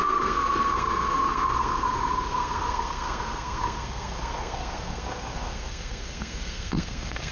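A long, slow, faint exhale through pursed lips, a soft airy tone that sinks slightly in pitch and fades over about six seconds, as the last breath of a calming breathing exercise. A soft click comes near the end.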